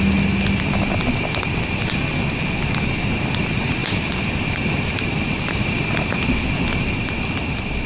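Wood campfire crackling, with sharp, irregular pops, the loudest about one and a half, three and a half and six seconds in. A faint, steady high-pitched drone runs underneath.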